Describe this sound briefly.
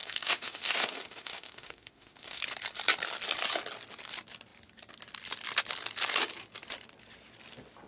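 Foil trading-card pack wrappers being torn open and crumpled by hand.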